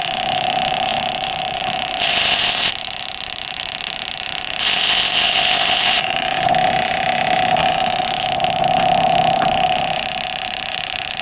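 Power engraving handpiece running as it cuts lines into a nickel: a steady hum over a constant hiss, the hum swelling and fading and cutting out about nine and a half seconds in.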